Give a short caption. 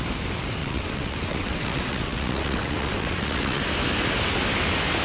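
Ocean surf breaking and washing on the beach, with wind rumbling on the microphone.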